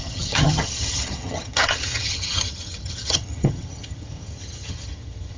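Sheets of paper rustling and sliding as they are handled and laid on a desk, with a few short knocks. The sharpest knock comes about three and a half seconds in.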